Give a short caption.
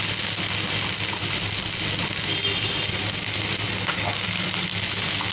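Chopped green chillies frying in hot mustard oil in a nonstick pan.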